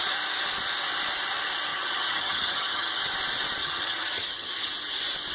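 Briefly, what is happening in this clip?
Slurry (wet abrasive) blasting stripping paint from a concrete wall: a steady, loud hiss of compressed air and abrasive slurry, with an engine running steadily underneath.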